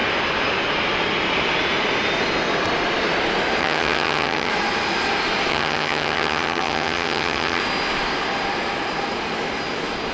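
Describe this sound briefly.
Boeing 767-400's twin turbofan engines at takeoff thrust during the takeoff roll.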